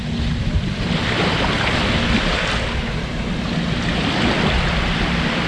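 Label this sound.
ocean waves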